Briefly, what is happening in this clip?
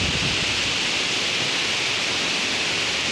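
Tinago Falls pouring into its pool: a steady, loud rush of falling water.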